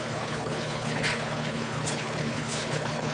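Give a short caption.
Steady low mechanical hum of room background noise, with a few faint light clicks over it.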